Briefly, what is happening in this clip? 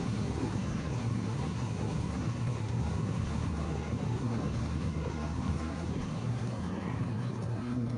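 Interior of a PAZ 4234-04 bus under way: its YaMZ-53423 four-cylinder turbodiesel running steadily, with road and tyre noise.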